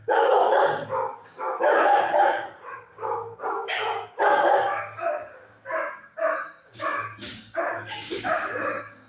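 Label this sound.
dog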